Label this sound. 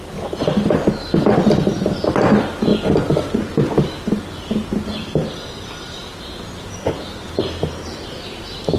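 brake caliper bracket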